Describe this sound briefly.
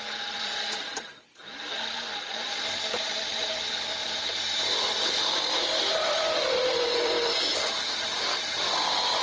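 A turning gouge cutting a spinning carrot wood bowl on a lathe, a continuous rough scraping of shavings coming off the wood.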